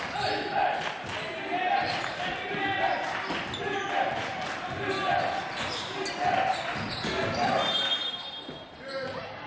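Basketball dribbled on a hardwood gym floor, the bounces mixed with players' and spectators' voices calling out in the gym. A short high squeak comes near the end.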